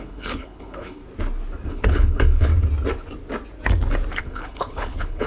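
Fingers mixing and squishing rice on a plate close to the microphone, mixed with eating sounds. It comes as irregular short crackles and rubs.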